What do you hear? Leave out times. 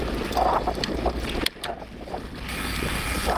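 Wind buffeting the microphone of a camera mounted on a moving mountain bike, a steady low rumble with the bike rattling over a rough trail.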